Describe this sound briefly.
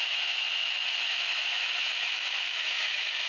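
Angle grinder with a thin cutoff wheel cutting into the steel weld of a small hydraulic cylinder: a loud, steady high-pitched whine that starts suddenly and holds even. The wheel is digging out a leaking weld that has no penetration.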